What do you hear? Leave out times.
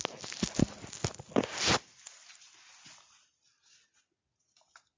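Dry leaf litter and twigs crunching and crackling as people move through them.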